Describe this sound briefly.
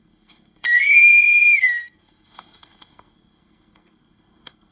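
Star Trek original-series Enterprise intercom door chime sounding its red alert klaxon.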